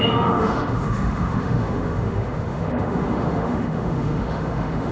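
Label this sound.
bird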